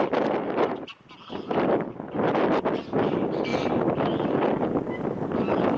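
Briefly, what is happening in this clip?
Strong wind buffeting the microphone in loud, irregular gusts.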